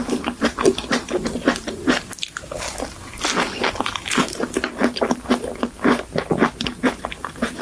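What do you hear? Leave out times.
Close-miked biting and chewing of a shine muscat folding cake, soft cake and cream with green grapes. It is a continuous quick run of small mouth clicks and smacks, with crunchy bites among them.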